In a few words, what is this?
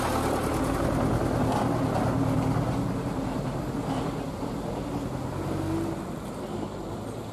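truck engine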